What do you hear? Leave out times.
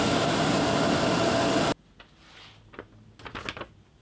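Belt grinder running with a steel stiletto blade held against its white belt.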